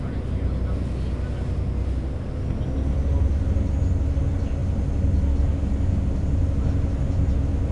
Soundscapes > Indoors
On the Battello Boat - Biennale Exhibition Venice 2025
On the boat from the train station to the exhibition. The boat is a classic Venice bus boat called "battello" Sound recorded while visiting Biennale Exhibition in Venice in 2025 Audio Recorder: Zoom H1essential
biennale, boat, exhibition, field-recording, people, talking, venice, voices